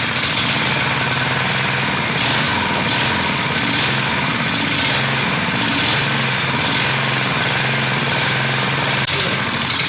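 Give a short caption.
Tecumseh single-cylinder small engine, about 6 hp, on an off-road go-kart, running steadily. The engine has just been brought back to running after sitting unused for years.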